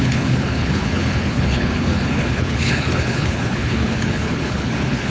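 Steady low drone of a moving bus's engine and road noise, heard from inside the cabin.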